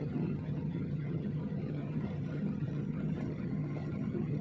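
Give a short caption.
Steady cabin noise of a jet airliner on final approach, heard from a window seat beside the engine: an even rumble of engine and airflow with a thin steady hum over it.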